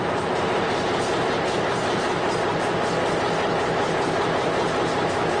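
EMD diesel switcher locomotive running steadily with its train of rail cars moving on the track. A thin, steady whine sits above the engine and rail noise.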